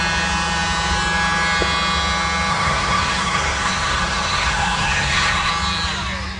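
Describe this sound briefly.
Small electric blower with a nozzle attachment running steadily with a buzzing whine, blowing air across wet pour paint to spread it out.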